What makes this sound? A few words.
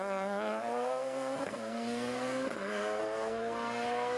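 rally car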